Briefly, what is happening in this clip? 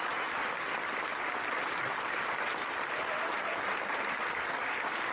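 Audience applauding steadily in a concert hall, with a few voices calling out over the clapping.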